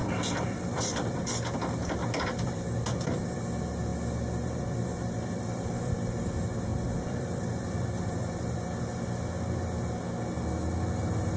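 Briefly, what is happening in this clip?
Irregular clicks and knocks of hands handling wiring and hardware at a boat's ground bus, a few of them sharper, over a steady low hum.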